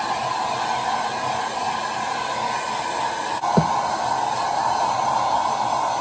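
Hair dryer blowing steadily on a wet dog's coat. A short knock sounds a little over three and a half seconds in.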